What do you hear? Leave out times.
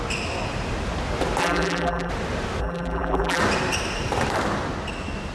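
Squash rally.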